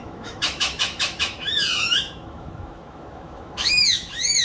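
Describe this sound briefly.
Pet green parrot calling from its cage: about a dozen squawks and whistles that swoop down and up in pitch.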